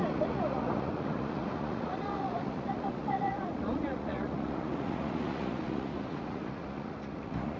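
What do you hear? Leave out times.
Steady rush of ocean surf, with wind on the microphone and faint voices talking in the background.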